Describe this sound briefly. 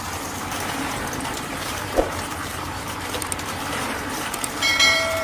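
Small electric motor and crank driving a miniature shaking sieve, its trays rattling steadily as rice grains and sand pour through.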